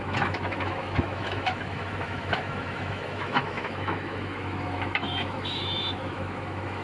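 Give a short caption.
JCB 3DX backhoe loader's diesel engine running steadily under load as the backhoe bucket digs around and grips a tree stump, with scraping and knocking of the bucket in soil and stones.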